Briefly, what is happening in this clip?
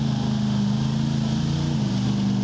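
Lifted pickup truck's engine running hard as the truck drives through deep mud and water.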